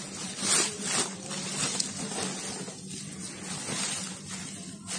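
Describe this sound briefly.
Rustling of a padded brocade potli bag's stiff fabric as hands open it and squeeze it, in soft irregular rustles, over a faint steady hum.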